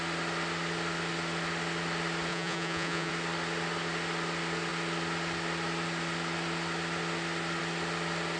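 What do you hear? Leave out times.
Room tone: a steady low hum with an even hiss behind it, unchanging throughout.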